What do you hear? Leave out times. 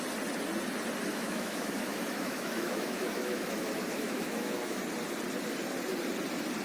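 Whitewater mountain river rushing over boulders: a steady, unbroken noise.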